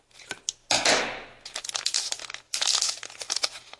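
Antistatic plastic bag crinkling as it is pulled open, with a loud sharp rip about a second in followed by a run of crackles.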